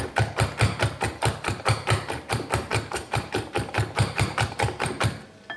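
Hand whisk beating egg whites and sugar in a glass bowl: a quick, even clicking of the whisk against the glass, about six strokes a second, stopping about a second before the end. The mix is being whipped until thick enough to hold a trail.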